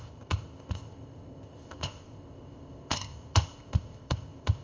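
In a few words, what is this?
rubber stamp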